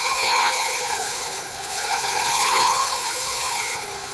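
WLToys Q242G micro quadcopter in flight: its motors and propellers whine at several close pitches that rise and fall together as the throttle changes, loudest about half a second in and again around two and a half seconds in.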